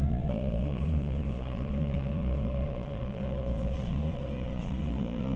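Montpellier tram running on its line: a steady low rumble with an electric motor whine that slowly falls in pitch.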